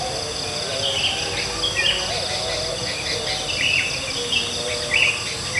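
Outdoor ambience: a steady high insect drone with birds chirping in short bursts every second or so.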